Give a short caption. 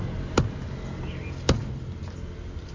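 Heavy knife chopping through a large catla on a wooden chopping block.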